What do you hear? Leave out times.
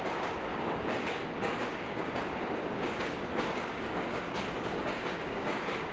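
New York City Subway R46 train pulling into an underground station and running along the platform: a steady rumble of the cars with the clickety-clack of wheels over the rail joints.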